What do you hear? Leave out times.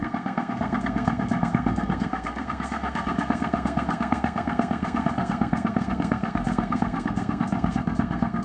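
Engine of a homemade farm truck running, with a fast, even beat of firing pulses.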